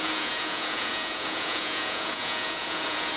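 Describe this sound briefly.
Elio Valeri 4M/65E wood copy lathe machining wooden workpieces: a steady, dense hiss of wood being worked, with a steady hum from the machine underneath.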